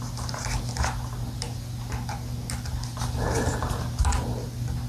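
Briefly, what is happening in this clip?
Small screwdriver driving the mounting screws of guitar tuners into a wooden headstock: faint scattered clicks and scrapes, with a few sharper clicks, over a low steady hum.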